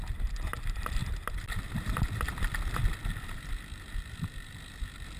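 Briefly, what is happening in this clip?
Riding noise from a rigid 29er mountain bike on a rough track: a low rumble of wind buffeting the camera microphone and bumps from the ground, with frequent small rattles and knocks from the bike.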